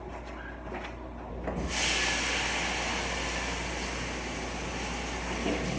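Water running from a kitchen tap: a steady hiss that starts suddenly about one and a half seconds in and stops near the end.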